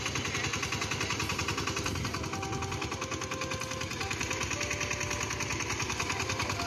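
Single-cylinder diesel engine of a walk-behind power tiller running steadily, with a fast, even chugging beat.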